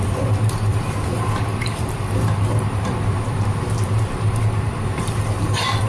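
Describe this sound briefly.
Wooden spoon stirring coconut milk with pork belly pieces in a pot, giving soft liquid sounds and faint ticks against the side, over a steady low hum.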